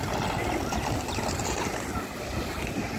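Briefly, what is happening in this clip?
Outdoor background noise with indistinct voices of people some way off and a few faint clicks; no single source stands out.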